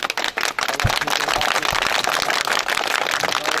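A crowd of people clapping, many quick overlapping claps, with voices in the crowd and a single low thump about a second in.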